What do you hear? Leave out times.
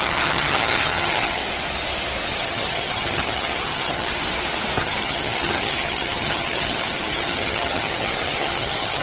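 Steady rushing of a stream flowing beside a forest path.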